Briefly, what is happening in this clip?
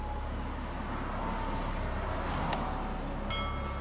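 Steady low engine drone and road noise heard from inside a vehicle's cab.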